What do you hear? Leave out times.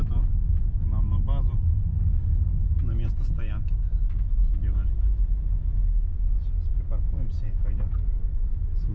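Low, steady road and engine rumble heard inside a moving car's cabin as it drives over rough, patched asphalt, with scattered short knocks.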